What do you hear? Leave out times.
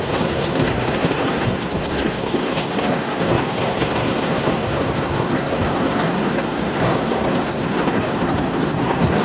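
Heavy wind-driven rain from a squall line pelting a car's windows and body, heard from inside the car as a dense, steady hiss.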